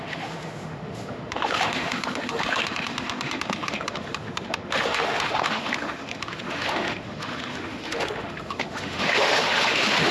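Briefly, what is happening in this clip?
Large wels catfish thrashing at the surface during the fight.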